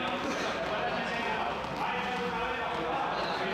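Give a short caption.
Indistinct chatter of many voices echoing in a large sports hall, with occasional thuds of balls hitting the floor.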